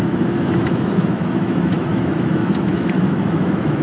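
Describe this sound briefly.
Steady engine and tyre noise inside a Jeep's cabin while cruising on the highway, with a constant low hum.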